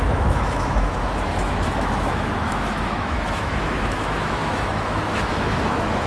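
Steady road traffic on a busy city street: cars passing by in a continuous low rumble with tyre noise.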